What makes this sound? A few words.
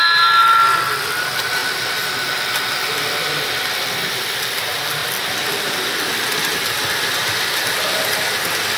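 train horn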